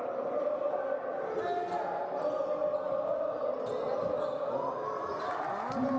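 Sound of an indoor basketball game heard from the stands: a basketball bouncing on the hardwood court under a continuous hubbub of spectators' voices, some calls held for a second or more, with a few sharp knocks near the end.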